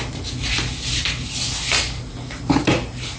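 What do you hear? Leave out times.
Hands handling paper and cardboard packaging: a card sleeve and folded paper leaflets rustling, with scattered light clicks and taps at irregular moments.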